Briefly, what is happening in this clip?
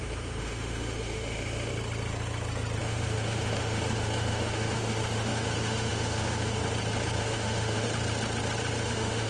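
MK5 Golf GTI's 2.0-litre turbo four-cylinder idling, with the newly fitted electric radiator fan running as a steady drone of rushing air. The fan running is a good sign that the replaced cooling fan works.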